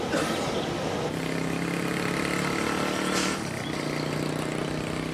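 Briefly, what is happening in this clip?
Armoured military vehicles' engines running as they drive past, a steady engine drone over old-footage tape hiss.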